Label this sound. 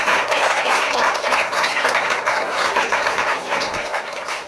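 audience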